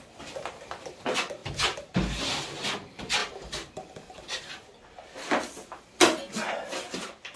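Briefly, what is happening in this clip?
A steel taping blade scraping and slapping gypsum plaster compound on a hawk as accelerator is worked into the mix, with irregular scrapes and sharp taps.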